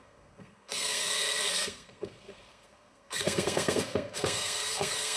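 Xiaomi Mijia electric screwdriver's motor running in two bursts, about one second and then about two seconds long, driving a screw into a cabinet-door hinge. The second, longer run has irregular clicks in it.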